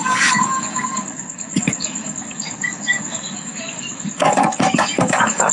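Steady, high, pulsing chirring of night insects, with a single click about two seconds in. A quick run of sharp knocks and clatter about four and a half seconds in is the loudest sound.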